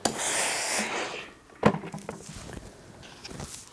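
Hand iron pressing small patchwork pieces on a felt pressing mat: a hiss of about a second near the start, then a single sharp click, then faint rustling of fabric.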